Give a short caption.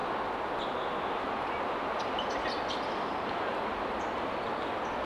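Soccer players calling out during play.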